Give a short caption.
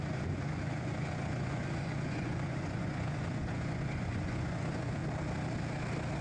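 A vehicle engine running steadily while under way, a constant low drone with road noise over it.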